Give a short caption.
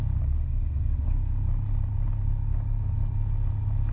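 All-terrain vehicle engine running at a steady cruise along a dirt trail, a constant low rumble.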